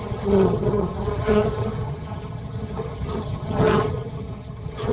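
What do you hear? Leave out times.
Honey bees buzzing at the hive entrance: a steady hum of many wings, swelling briefly as single bees fly close past.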